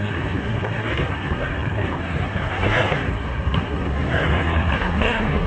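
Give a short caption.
Wind buffeting the microphone over splashing river water, with a low steady boat-engine rumble underneath.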